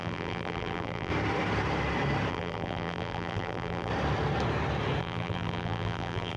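Steady running noise of a motorcycle being ridden in city traffic: a low engine hum under a dense rush of road noise from the bike and the cars alongside.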